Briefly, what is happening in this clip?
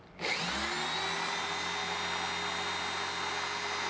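Electric drill boring a pilot hole into a stucco wall.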